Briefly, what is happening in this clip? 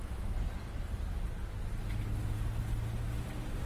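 Road noise from a moving car on a wet road, with wind on the microphone.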